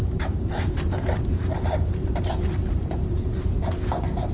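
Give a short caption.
A pen writing by hand on a sheet of paper: a faint, irregular run of short scratching strokes over a low steady hum.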